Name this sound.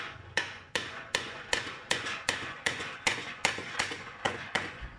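hammer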